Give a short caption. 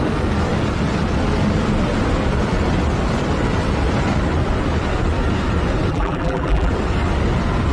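A dense, steady wall of droning noise with a deep rumble underneath and faint held low tones, from a dark ambient soundscape track.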